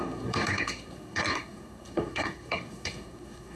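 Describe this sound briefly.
A plastic spatula stirring a wet batter of ramen noodles, flour, egg and water in a stainless steel pot.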